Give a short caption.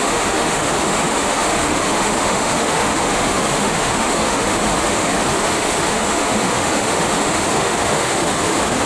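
Mountain stream running steadily over shallow rocky riffles, an even rushing of water.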